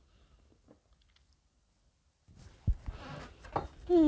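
After a near-silent pause, a deck of tarot cards being handled and shuffled in the hands, with soft papery rustling and a light tap in the last second and a half.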